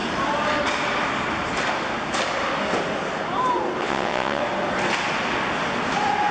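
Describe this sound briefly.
Ice hockey game in a rink: a steady hiss of play on the ice, with several sharp clacks of sticks and puck, and distant voices calling out.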